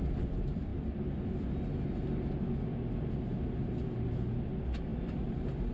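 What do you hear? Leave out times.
Chevrolet Colorado Z71 pickup driving at steady speed, heard from inside the cab: a constant low rumble of engine and tyres on the road.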